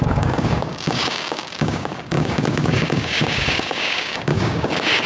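Aerial firework shells bursting, with two deep booms about two seconds apart. Each boom is followed by a hissing crackle and a scatter of sharp pops from the falling stars.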